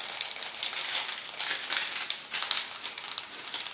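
Cumin and fennel seeds frying in hot oil in an aluminium kadai: a steady sizzle with dense, rapid crackling.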